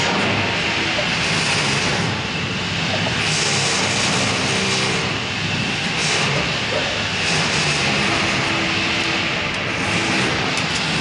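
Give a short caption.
Steady, loud rushing noise with a few light rubs and knocks scattered through it.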